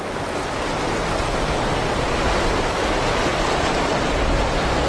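Swollen river rushing through rapids: a steady, even wash of water noise.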